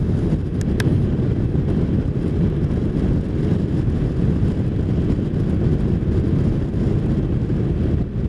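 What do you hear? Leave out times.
Steady low rumble of a touring motorcycle riding at speed, mostly wind rushing over the microphone mixed with engine and road noise, unchanging throughout.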